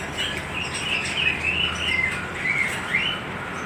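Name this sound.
budgerigar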